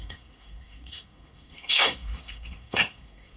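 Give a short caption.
A person eating fried chicken close to the microphone: chewing with irregular sharp crunches.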